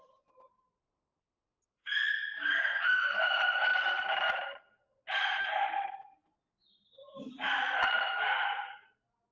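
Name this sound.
crowing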